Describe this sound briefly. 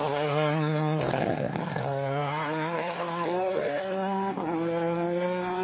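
Rally cars on a tarmac special stage passing one after another, engines revving high and rising and falling in pitch as they change gear, brake and accelerate through the corners.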